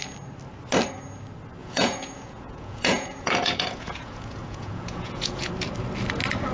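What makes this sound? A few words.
hammer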